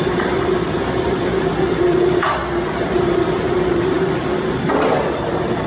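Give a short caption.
A heavy welded steel sawmill frame of square tubing clanking and banging as it is flipped over.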